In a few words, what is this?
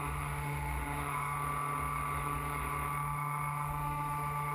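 electric motor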